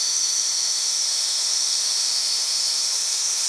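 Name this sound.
CNC router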